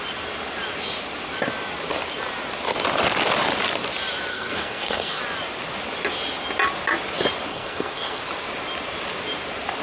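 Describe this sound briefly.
Food-prep handling sounds: green peppers being set down on a wooden cutting board on an aluminium camp table.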